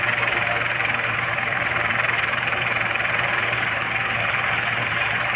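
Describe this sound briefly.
Helicopter running on the ground with its rotors turning: a loud, steady mix of turbine noise and rotor beat with a thin high whine over it.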